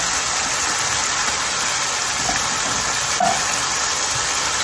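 Spiced onion masala sizzling steadily in a frying pan as whole raw quail are laid into it, with a few light clicks and one sharp metallic clink of the tongs about three and a half seconds in.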